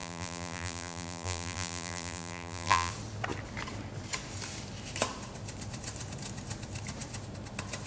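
Garlic powder shaken from a spice shaker onto a metal spoon and sprinkled over ground beef: a faint, fine rattling with two light clicks, about two and a half and five seconds in.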